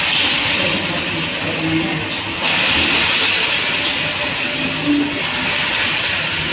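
Shewali-flower pakoras (gram-flour fritters) sizzling in hot oil in an iron kadai, a steady frying hiss that jumps louder as the batter goes in at the start and again a little under three seconds in.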